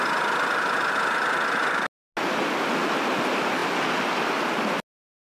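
Engine running steadily, in two stretches split by a short break about two seconds in. The second stretch comes from a portable yellow engine-driven unit running at a pumping station. The sound cuts off about a second before the end.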